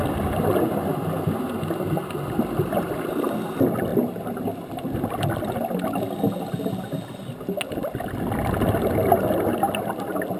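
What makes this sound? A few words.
scuba bubbles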